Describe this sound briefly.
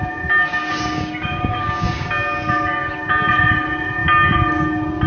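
Three church bells ringing together in a full peal: a 260 kg bell cast by the Dytrych family in 1983, a middle bell, and a roughly 95 kg bell cast by Baltazar Herold in 1672. Their strokes overlap in a continuous clangour of several ringing pitches, with occasional low rumbles underneath.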